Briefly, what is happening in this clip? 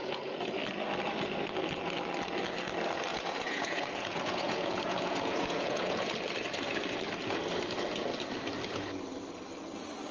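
Model railway trains running on the track: small electric motors whirring and wheels clicking over the rail joints.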